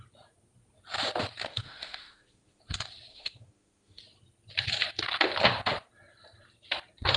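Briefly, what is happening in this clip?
Paper pages of a printed workbook rustling and crinkling as they are turned and handled close to the phone's microphone, in irregular short bursts.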